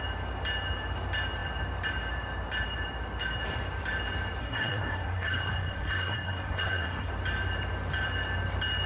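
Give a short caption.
Passenger trains moving on the station tracks. First a loud, even rumble of a train pulling away.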